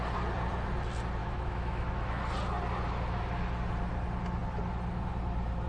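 Heavy truck's diesel engine pulling steadily up a mountain grade, a constant low drone under a haze of road and wind noise at the mirror; a car passes close alongside near the start.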